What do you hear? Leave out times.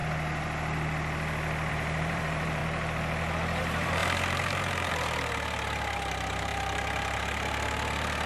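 Agri King 20-55 4x4 tractor's diesel engine running steadily under load while dragging a land leveller through sand, with a wavering whine over the engine note.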